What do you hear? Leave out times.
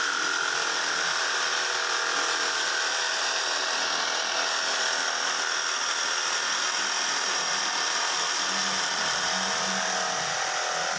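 Corded electric jigsaw running steadily as its blade saws through a sheet of plywood, a constant motor whine with the blade's rapid stroking.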